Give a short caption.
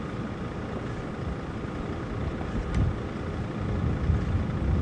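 Wind buffeting the microphone in gusts.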